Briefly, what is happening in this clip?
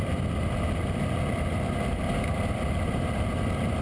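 Harley-Davidson V-twin motorcycle engine running steadily at cruising speed, mixed with wind and road noise on the bike-mounted camera's microphone.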